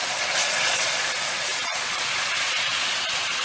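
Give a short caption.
Sugar caramelizing in a frying pan with a faint steady hiss.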